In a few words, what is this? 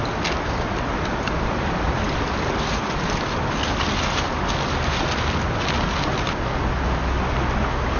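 pepper grinder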